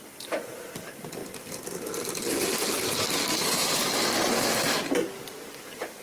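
Model railway diesel locomotive running past: its small electric motor whirs and its wheels rattle on the track. The sound grows louder as it approaches, is loudest as it passes about three and a half seconds in, and ends with a sharp click as it goes by.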